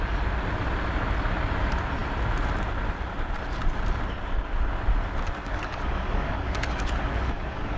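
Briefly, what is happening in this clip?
Wind buffeting the body-camera microphone: a loud, steady low rumble with fluttering gusts. A few faint clicks of handling come through it.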